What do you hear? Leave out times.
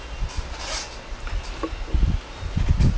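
Handling noise: several short, dull, low bumps with a few faint clicks, as a plexiglass plate is set and pressed onto a cast-iron cylinder head.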